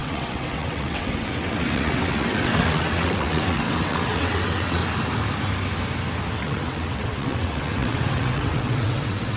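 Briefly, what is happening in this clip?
Road traffic near a level crossing: a steady low engine hum from motor vehicles.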